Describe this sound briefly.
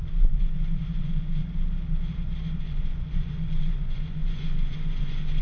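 Dacia Sandero driving on the road, heard from a GoPro mounted outside on the roof: a steady low rumble of wind on the microphone, with tyre and engine noise underneath.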